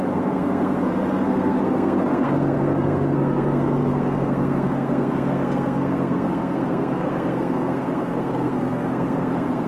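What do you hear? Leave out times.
Chevrolet C7 Corvette Stingray's 6.2-litre V8 running at low revs while the car cruises slowly, heard from inside the cabin over tyre and road noise. The engine note steps in pitch a few times.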